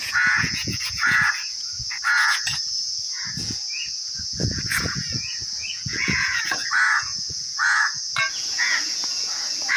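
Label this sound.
billhook chopping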